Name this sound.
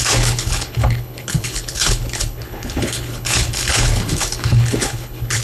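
foil wrapper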